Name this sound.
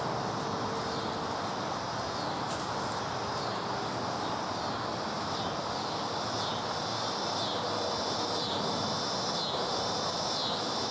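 insects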